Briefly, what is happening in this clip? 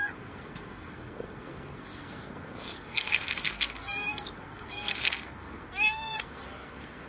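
Domestic cats meowing.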